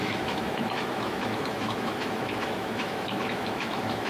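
Small, irregular mouth clicks and lip smacks, several a second, over a steady faint hum.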